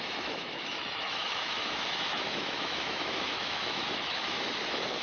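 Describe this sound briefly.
Diesel coach bus driving past at close range and pulling away, its engine and tyre noise over the steady din of city street traffic.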